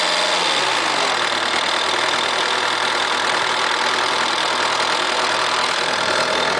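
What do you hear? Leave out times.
Bobcat 334 mini excavator's diesel engine running steadily, close up at the open engine compartment.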